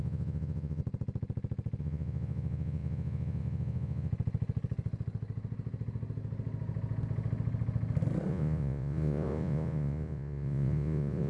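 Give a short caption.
Yamaha TW225E's air-cooled single-cylinder four-stroke engine, fitted with an aftermarket Super Sound muffler, idling steadily.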